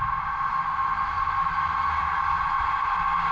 Klaipėda, Lithuania, pasangers's bridge
metallic passanger's bridge over the street. recorded with contact microphones